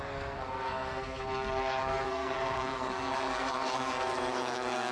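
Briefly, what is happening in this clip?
Propeller engines of large-scale radio-controlled WW2 fighter models running together as the formation flies past.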